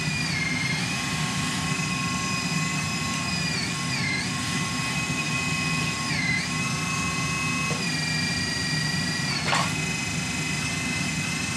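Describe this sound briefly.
Radio-controlled hydraulic wheel loader running.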